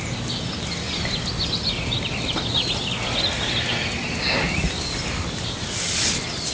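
Small birds chirping and twittering over a steady low background rumble, with a brief hiss about five and a half seconds in.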